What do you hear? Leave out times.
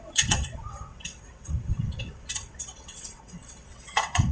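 Hands working on a Stihl MS250 chainsaw: scattered clicks, taps and low knocks of its plastic housing and controls, with small metal clinks.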